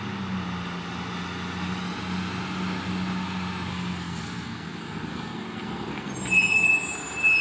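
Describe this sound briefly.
A rear-load garbage truck approaches and pulls up, its engine running and rising and falling in pitch. It gives loud air-brake hisses and a few brief brake squeals as it stops.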